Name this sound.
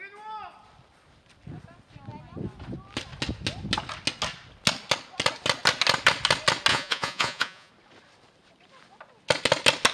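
paintball marker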